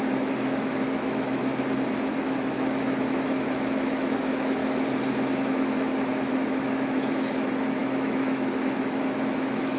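Diesel locomotives' engines running steadily as the units move slowly: an even drone with a constant low hum.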